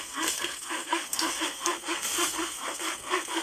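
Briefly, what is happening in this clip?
Hand saw cutting through a bamboo stem, with quick, even back-and-forth strokes.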